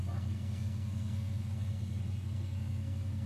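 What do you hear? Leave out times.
Car engine idling steadily with an even low hum, the 1973 Plymouth Scamp's engine left running.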